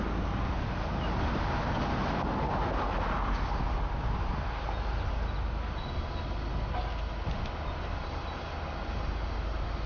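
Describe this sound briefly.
Steady low rumble of engines and traffic noise, with a faint hum over it and no sudden events.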